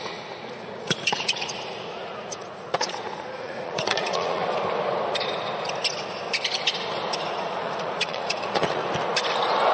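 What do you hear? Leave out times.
A hard-court tennis rally: the ball is struck by racquets over and over and bounces, with shoe squeaks on the court.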